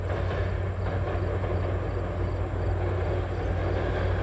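A passenger train with a diesel locomotive crossing a long steel trestle: a steady rumble of engine and wheels with a deep hum. It swells a little in the first second and then holds.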